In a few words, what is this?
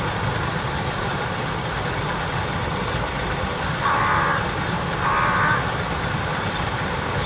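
crow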